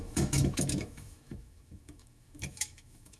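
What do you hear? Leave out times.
Channel-lock pliers clicking and knocking on the slip nuts of a sink drain trap as the nuts are snugged down.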